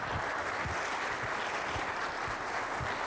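Audience applauding steadily and fairly faintly, welcoming a speaker to the stage. Faint low thuds come about twice a second beneath the clapping.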